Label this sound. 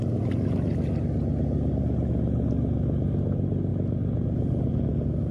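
boat engine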